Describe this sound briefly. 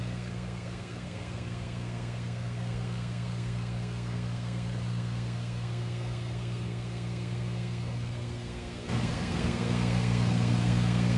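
Cabin sound of a Cessna 310's twin piston engines and propellers: a steady drone with a low hum.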